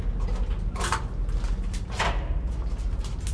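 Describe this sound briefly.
Footsteps on perforated steel scaffold planks: irregular clanks and knocks as the boards and tube frame take each step, over a steady low rumble.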